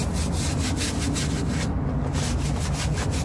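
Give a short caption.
Stiff-bristled brush scrubbing a car tyre sidewall and the wheel arch, wet with citrus pre-wash, in quick repeated strokes that pause briefly now and then.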